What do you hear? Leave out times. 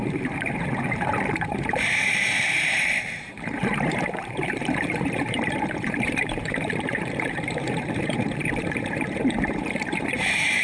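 Scuba diver breathing through a regulator underwater.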